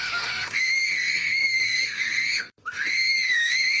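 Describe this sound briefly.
A person screaming in long, very high-pitched held screams, three in a row, with short breaks for breath between them.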